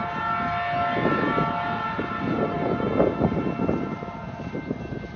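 Distant CN freight locomotive's air horn sounding one long, steady chord of several tones, fading slightly near the end, over a low, irregular rumble.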